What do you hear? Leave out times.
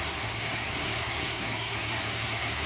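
Air-cooled VW Type 1 flat-four, built as a 2054 cc stroker, running steadily on an engine stand during its cam break-in run.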